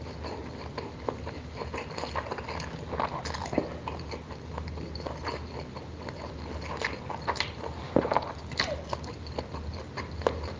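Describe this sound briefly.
Close-miked chewing and mouth smacking as a man eats spicy meatballs (pentol mercon) with rice, heard as short irregular wet clicks and smacks.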